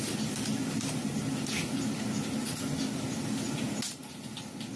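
Steady low mechanical rumble of running machinery, which drops off sharply about three and a half seconds in. Over it come a few sharp keyboard key clicks as an IP address is typed.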